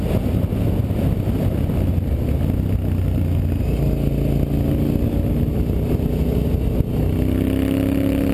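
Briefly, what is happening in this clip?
Honda Varadero 1000's carburetted V-twin engine running under way as the motorcycle is ridden, heard from an on-board camera.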